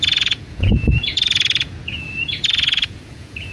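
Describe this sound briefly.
Female prenjak calling continuously in a loud, rapid series.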